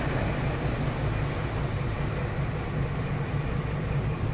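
Boat engines running at speed with a steady low drone, under the rush of wake water and wind.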